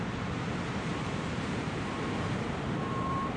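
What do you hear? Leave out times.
Steady beach ambience of surf and wind.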